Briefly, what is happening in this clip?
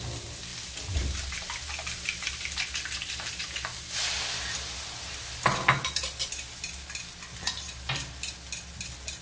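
Eggs, vegetables and bacon sizzling in a frying pan, with a steady hiss and frequent irregular scraping and tapping of a utensil against the pan as they are stirred.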